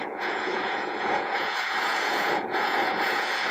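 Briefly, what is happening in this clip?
Gas torch flame hissing steadily as it heats a small brass screw to anneal it.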